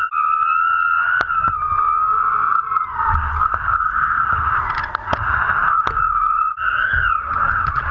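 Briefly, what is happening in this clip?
Wind whistling over a GoPro rigged on a kitesurfing kite's lines: one steady high whistle with overtones that wavers a little in pitch, over low wind buffeting on the microphone.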